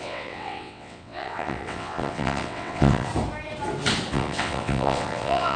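Sparring karate fighters' feet and strikes thudding on foam mats, with several short thuds and three louder ones in the second half, over people's voices in a large room.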